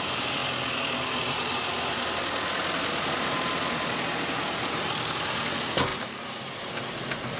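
Tractor's diesel engine idling steadily. Just after six seconds there is a single sharp click as the cab door latch is opened.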